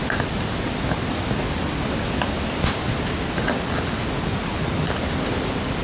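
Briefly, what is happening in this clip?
Cardboard jigsaw puzzle pieces being handled and pressed together on a table: a few faint, scattered clicks and taps.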